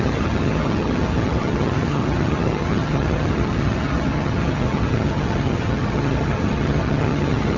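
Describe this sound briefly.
Plastic film pelletizing line running under load, with printed PE bags fed on a conveyor into the compactor and extruder: a loud, steady, even machine noise with a faint hum.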